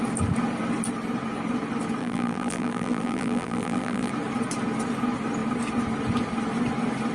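Steady background hum with a few faint, sharp clicks of a small padlock being handled and fitted through a backpack's zipper pulls.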